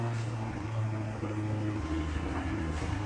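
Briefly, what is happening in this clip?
Sports car's V8 engine running loudly at a steady fast idle.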